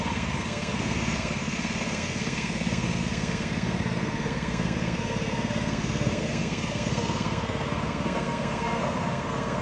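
A small boat's engine running steadily at an even speed.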